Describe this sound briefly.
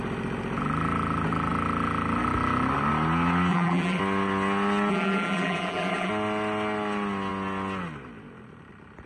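Engine of a large-scale radio-controlled Mitsubishi J2M Raiden model aircraft. It starts suddenly and runs roughly at low speed.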